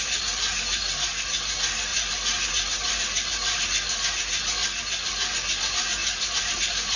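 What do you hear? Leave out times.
Green Caturra coffee beans tumbling and rattling in a hand-cranked perforated metal drum roaster, turned steadily early in the roast. The rattle is continuous and even, with no cracking.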